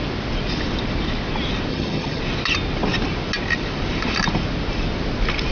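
A few sharp clicks and knocks of fishing gear being handled in a kayak as a landing net is brought out, three of them a little under a second apart in the middle, over faint quiet.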